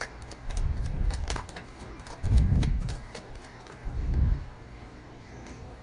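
A deck of tarot cards being shuffled by hand: a quick run of card clicks and snaps, broken by three dull thumps, then it quietens over the last second or so.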